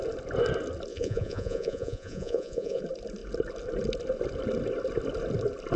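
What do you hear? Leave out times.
Muffled, churning water noise as heard by a camera held underwater, rising and falling irregularly, with a few brief clicks.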